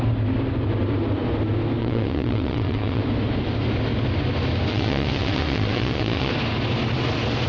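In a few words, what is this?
race truck engines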